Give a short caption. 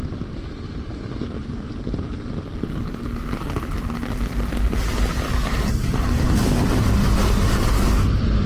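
Heavy rain with wind buffeting the microphone and the hiss of traffic on the wet street.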